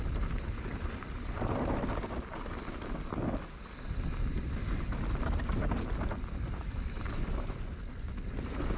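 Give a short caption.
Mountain bike descending a loose dirt trail: tyres rolling and skidding over loose dirt and rock, with wind buffeting the microphone as a heavy rumble and a few louder surges.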